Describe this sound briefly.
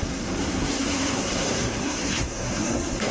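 Steady hum of a research ship's machinery on deck, with wind on the microphone.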